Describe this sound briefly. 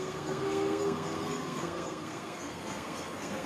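Workshop machinery running steadily, with a constant hum-like tone and a faint fast regular ticking.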